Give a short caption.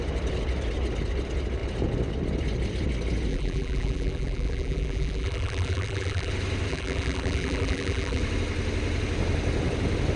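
Biplane's radial engine running as it taxis, its pitch shifting at times.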